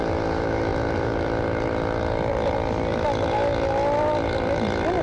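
Small motor scooter engine running at a steady pitch while riding, with wind rumble on the microphone.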